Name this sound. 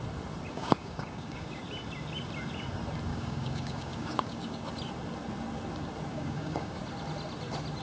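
wind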